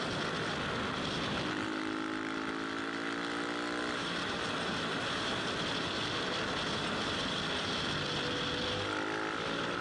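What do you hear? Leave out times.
Motorcycle engine under way, repeatedly rising in pitch as it accelerates through the gears and dropping back between shifts, over steady wind rush at the helmet.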